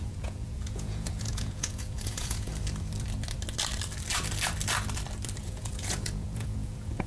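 Foil trading-card pack being torn open and crinkled by hand, quietly at first, with the loudest run of tearing about three and a half to four and a half seconds in.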